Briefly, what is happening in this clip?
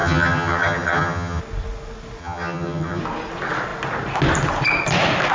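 Table tennis balls clicking off bats and table in quick, irregular succession during play.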